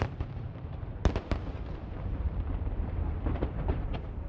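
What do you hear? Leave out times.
Fireworks display in its closing barrage: a rapid, continuous run of aerial shell bursts, many sharp bangs over a constant rumble.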